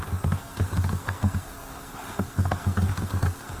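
Typing on a computer keyboard: a quick run of keystrokes, a pause of under a second about halfway through, then a second run that stops shortly before the end.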